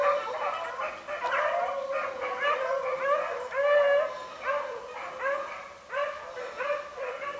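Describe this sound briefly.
A pack of beagles baying continuously on a rabbit's trail, several voices overlapping in drawn-out, bending howls.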